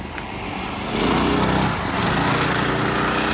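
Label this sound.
go-kart engine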